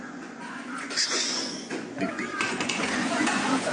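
A knife working through a watermelon on a wooden cutting board: a short scraping slice about a second in and light clinks of the knife on the board, with voices faintly behind.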